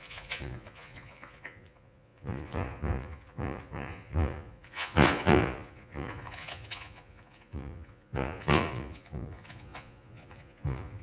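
A foil trading-card booster pack crinkling and rustling in a child's hands as it is opened, with irregular knocks and thumps, the loudest about halfway through.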